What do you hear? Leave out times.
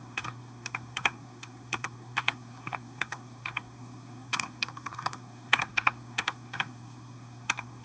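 Keys of a Corsair mechanical keyboard being pressed, in quick runs of clicks that come in four bursts with short pauses between.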